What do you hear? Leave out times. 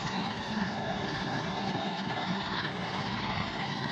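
Steam locomotive 60163 Tornado, a three-cylinder Peppercorn A1 Pacific, working a train past.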